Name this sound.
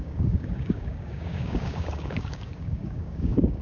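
wind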